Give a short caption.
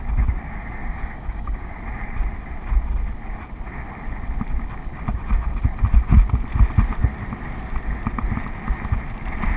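Mountain bike rolling fast over a gravel track: tyres crunching on the loose surface while the bike rattles and knocks sharply over bumps, many times, over a low rumble of wind on the microphone.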